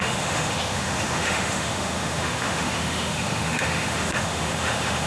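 Outdoor field ambience: a steady low rumble with a few faint, short, high bird chirps, and three sharp clicks, one near the start and two about four seconds in.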